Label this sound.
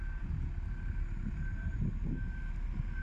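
reversing alarm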